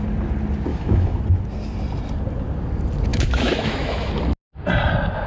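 Boat on open water: a steady wash of wind and water against the hull, with two soft knocks a little over a second in and a short hissing rush a bit past the middle. The sound drops out for an instant near the end.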